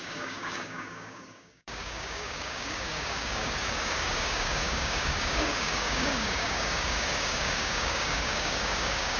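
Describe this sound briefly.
Hotel toilet flushing.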